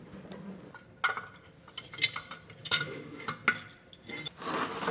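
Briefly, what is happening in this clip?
Metal clinks and rattles from a truck's spare-tire hoist cable and its retainer as the lowered spare tire is worked free.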